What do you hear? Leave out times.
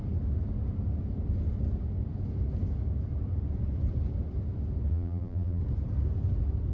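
Alexander Dennis Enviro400MMC double-decker bus under way, heard from inside the passenger saloon: a steady, loud low engine and road rumble.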